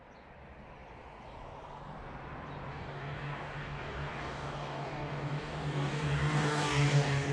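A vehicle approaching, its engine and road noise growing steadily louder, then sweeping past about six and a half seconds in.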